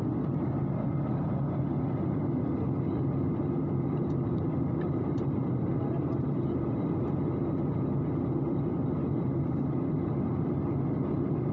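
Steady roar of a jet airliner's engines and airflow, heard inside the passenger cabin while cruising or climbing through cloud.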